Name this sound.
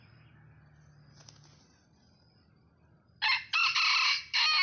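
junglefowl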